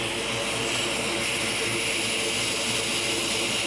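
Steady hiss of blowing air from a hot air rework station, growing slightly louder about a second in.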